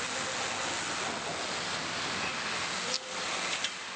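Combine harvesters' diesel engines running together under a steady rushing noise. About three seconds in the sound dips briefly, and a few sharp clicks follow near the end.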